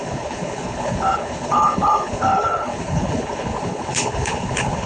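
Smartphone keypad touch tones: four short dial beeps, the last a little longer, as a number is dialled. About a second later come four sharp clicks in quick succession.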